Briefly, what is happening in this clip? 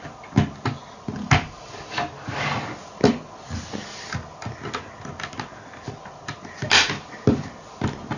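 Plastic K'nex rods and connectors clicking as they are snapped together and set down on a wooden table: irregular sharp clicks and taps, a few much louder than the rest.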